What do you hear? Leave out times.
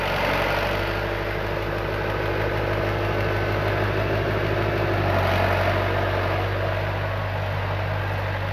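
Vintage David Brown tractor engine running while the tractor works soil with its front loader bucket; the engine note shifts as it works, with a higher whine that comes and goes.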